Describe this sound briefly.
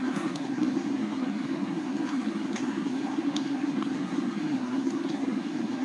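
A loud, steady mechanical hum with a fine even flutter, with a few faint clicks of hands eating from steel plates.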